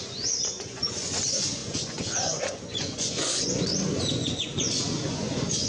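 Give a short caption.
Newborn long-tailed macaque crying.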